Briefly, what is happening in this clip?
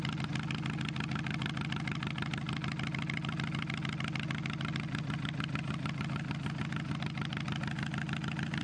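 1983 Yardman MTD garden tractor engine running steadily through upright chrome exhaust stacks as the tractor drives along, its firing pulses plainly heard.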